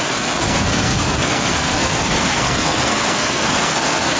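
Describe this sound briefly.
Rushing water of Oshinkoshin Falls and the whitewater stream below it: a steady, even rush of falling water.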